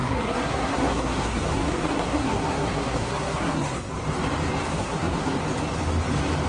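Double-stack container train's well cars rolling steadily past: a continuous rumble of steel wheels on the rails, with some clicking as the wheels pass over rail joints.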